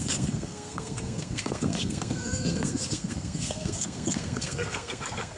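Basketball bouncing on an outdoor hard court as players dribble, in irregular sharp knocks, with a few short squeaks of sneakers on the court surface.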